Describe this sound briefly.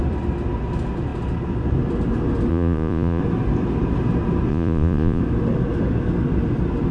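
Seoul Subway Line 8 train running at speed through a tunnel, heard from inside the car: a steady rumble from the wheels and rails with a steady whining hum over it, and a few sharp knocks.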